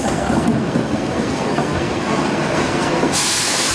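Stockholm metro C15 train standing at a platform with its doors open: a steady low rumble, then about three seconds in a loud compressed-air hiss starts up from the train.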